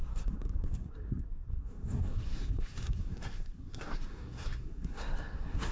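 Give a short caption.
Footsteps and handling knocks while walking around a truck, over a steady low rumble.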